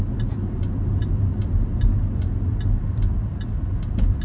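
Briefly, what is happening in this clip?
Inside the cabin of a 2013 Range Rover Sport 5.0 V8 on the move: a steady low engine and road rumble.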